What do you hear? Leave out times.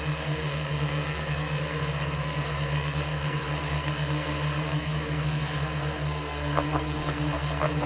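Quadcopter drone's electric motors and propellers running steadily in flight, heard from on board, with a constant high whine over a low hum.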